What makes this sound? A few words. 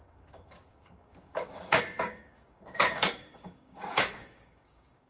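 sawmill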